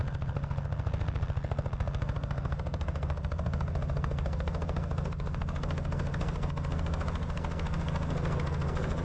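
Small two-bladed helicopter approaching low and descending toward a landing, its rotor beating in a loud, rapid, steady chop over a low engine drone.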